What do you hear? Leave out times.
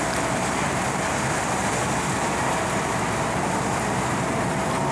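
Issaquah-class ferry M/V Sealth's diesel engines and propellers running steadily as it maneuvers into the ferry slip, a low engine drone with a thin steady whine above it and water churning in the prop wash.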